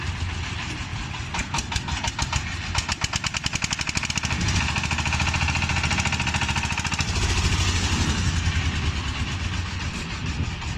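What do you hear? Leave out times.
Diesel engine of a three-wheeled cargo tricycle running with a rapid, even knocking beat.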